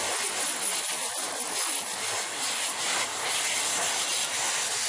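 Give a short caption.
Container freight wagons rolling past on a curved track: a steady rush and clatter of steel wheels on rail.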